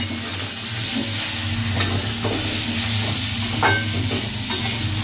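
Vegetable chunks sizzling in mustard oil in a metal kadai while being stirred with a metal spatula, with a few scrapes and knocks of the spatula against the pan. The vegetables are being lightly fried. A steady low hum runs underneath.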